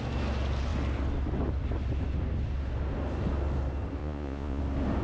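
Volkswagen 140 hp marine diesel engine of a sailing yacht running steadily at full throttle, a constant low drone. Wind buffets the microphone over rushing water.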